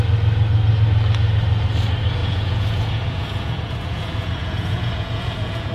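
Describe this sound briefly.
Quadcopter drone's propellers buzzing as it flies back in.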